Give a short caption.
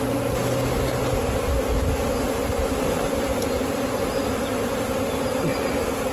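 Steady buzz of a honey bee swarm flying around an open bin it has just been shaken into.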